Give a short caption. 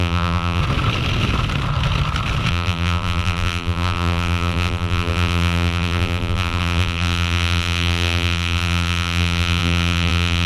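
Freefall wind rushing over a body-mounted camera's microphone: a loud, steady, buffeting wind noise, heaviest in the low end.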